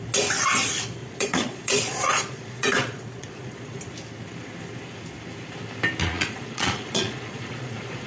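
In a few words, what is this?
spatula in pan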